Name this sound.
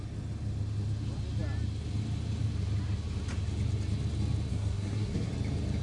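car engine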